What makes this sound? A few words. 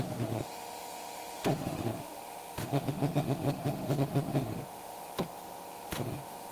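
pulsejet igniter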